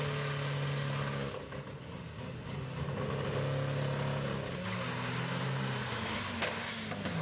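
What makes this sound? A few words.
race car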